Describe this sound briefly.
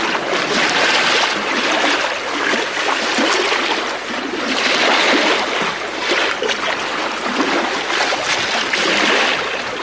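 Bow wave of the sail training schooner STS Malcolm Miller under sail in light wind, heard from the lee quarter.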